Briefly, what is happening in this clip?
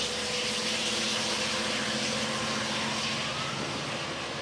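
Diesel push-pull commuter train passing beneath and pulling away.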